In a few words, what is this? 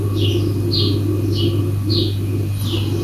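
bird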